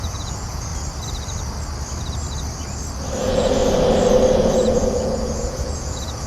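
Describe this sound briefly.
Crickets chirping steadily in a pulsing high trill.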